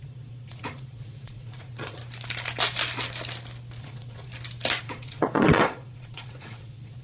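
Small plastic parts bag crinkling as it is handled, with a few sharp clicks and a louder knock about five and a half seconds in.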